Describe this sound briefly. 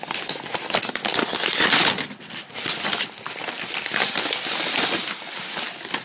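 A mail package being torn open, its wrapping crinkling and tearing in irregular bursts throughout.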